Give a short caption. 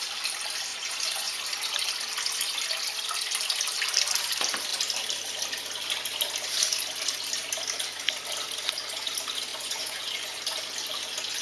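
Steady splashing of water pouring from an aquarium bucket filter's return pipe into the tank's surface, with a steady low hum underneath.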